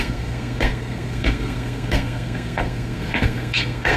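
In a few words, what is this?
clicks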